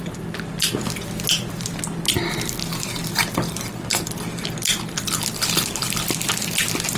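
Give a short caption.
Close-miked eating: grilled pork rib (jjok galbi) meat being bitten and chewed, with many irregular sharp mouth clicks and smacks.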